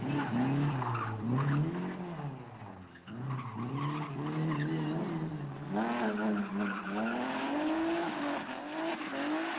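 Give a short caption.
Competition cars, BMW 3 Series sedans among them, driven hard on a dusty course. Their engines rev up and drop back again and again through the turns, and the tyres skid and squeal.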